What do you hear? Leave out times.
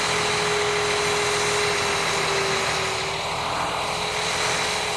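Mack off-road truck's engine running steadily while the Schwing concrete pump boom is worked hydraulically, with a steady whine that rises slightly in pitch a couple of times as the boom moves.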